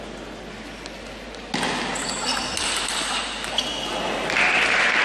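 Table tennis rally: a sharp ball strike about one and a half seconds in, then a few quick clicks of the ball on bat and table with short squeaks of shoes on the floor. Near the end the crowd breaks into applause as the point is won.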